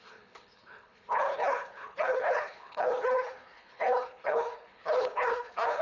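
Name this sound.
person crying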